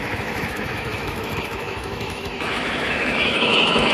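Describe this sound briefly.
O gauge three-rail model train running past: the Lionel Vision Line Niagara steam locomotive with its passenger cars, wheels rumbling steadily on the track.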